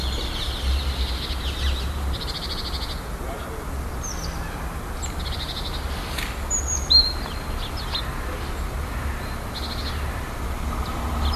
Laan van Vlaanderen, Amsterdam, Netherlands - (297 BI) Morning birds and tram
Binaural recording of morning birds, while waiting for the tram (that arrives sooner than expected).
Recorded with Soundman OKM on Sony PCM D100
Noord-Holland, Nederland, 17 September 2017, 09:32